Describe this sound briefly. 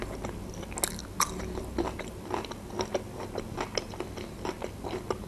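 A person chewing a mouthful of fried pirozhok close to the microphone, with many small irregular mouth clicks and smacks over a faint steady hum.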